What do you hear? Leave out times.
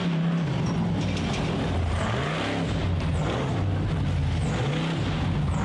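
Rock bouncer buggy's engine revving hard under load as it climbs a steep dirt hill.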